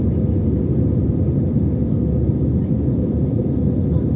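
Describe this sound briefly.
Steady engine and airflow noise in a jet airliner's passenger cabin in flight: a dense, even low rumble with a faint steady hum above it, unchanging throughout.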